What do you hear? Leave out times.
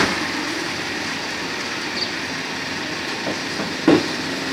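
Street traffic noise.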